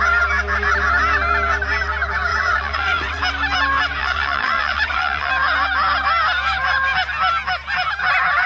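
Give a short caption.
A large flock of geese honking overhead, many calls overlapping without a break.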